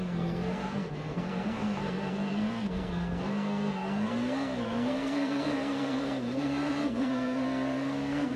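Peugeot 306 Maxi rally car's four-cylinder engine heard from inside the cabin at speed, the revs falling and rising several times, then climbing and holding higher near the end.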